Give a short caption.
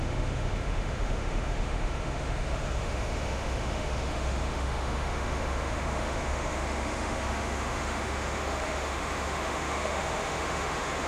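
The 1966 Oldsmobile 98's 425 cubic-inch V8 cold-started: a short spell of starter cranking.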